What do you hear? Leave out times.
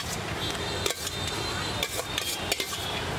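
Steel spoon clinking and tapping against steel bowls and containers, about six sharp clinks, over a steady background of street traffic.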